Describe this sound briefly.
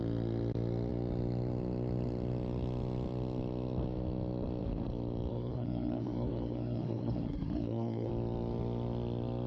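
Minibike's small petrol engine running as the bikes ride along, its pitch rising and falling with the throttle.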